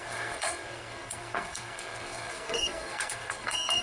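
Multimeter continuity beeper giving short high beeps, one brief and one slightly longer in the second half, as test probes touch the receiver's 10-amp fuses, among light clicks and taps of the probes. The beeps signal continuity: the fuses test good.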